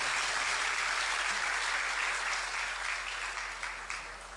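Audience applauding, the clapping dying away over about four seconds.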